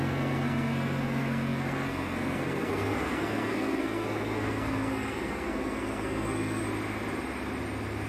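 GV-E400 series diesel-electric railcar pulling away from the platform, its diesel engine running under load with a steady low drone. The engine note shifts in pitch about two and a half seconds in and holds there as the train draws off.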